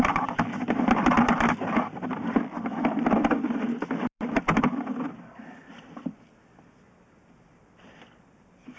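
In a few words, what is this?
sewer camera cable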